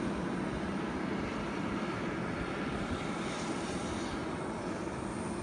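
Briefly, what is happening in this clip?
Steady aircraft turbine noise with a thin, high, constant whine over an even roar, and gusts of wind buffeting the microphone.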